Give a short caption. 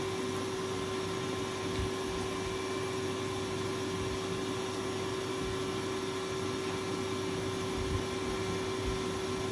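Steady hum of a Tullu electric water pump running as it lifts the supply water, with one constant mid-pitched tone over it. A few soft thumps break in.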